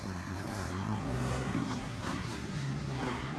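Motocross bike engines revving hard through a corner, their pitch rising and falling several times as the riders throttle on and off.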